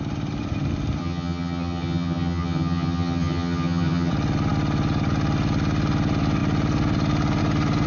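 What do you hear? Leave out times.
A walking tractor's Kubota single-cylinder diesel engine runs steadily under load, pulling its cage wheels and plough through a flooded rice paddy.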